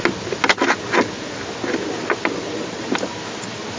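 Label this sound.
clicks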